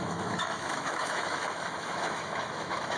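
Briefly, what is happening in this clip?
Caterpillar excavator engine running steadily while its bucket crushes and tears into a house's wooden siding and framing. Wood cracks and snaps several times.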